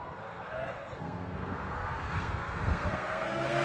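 Twin-turbo Lamborghini Gallardo V10 approaching under throttle, its engine note climbing slowly and growing steadily louder.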